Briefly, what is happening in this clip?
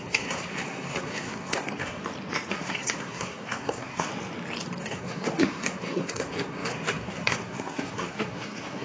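Close-up wet chewing and small mouth clicks of a person eating a mouthful of food.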